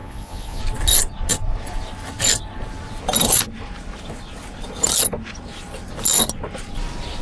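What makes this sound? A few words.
ratchet wrench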